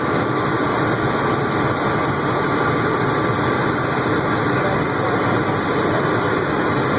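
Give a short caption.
Steady running noise of an Alaska Railroad passenger train on the move, heard from inside the coach.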